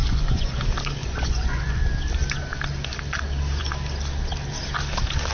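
Fingers scratching and picking in wet sand and seagrass: a scatter of small clicks and scrapes over a steady low rumble.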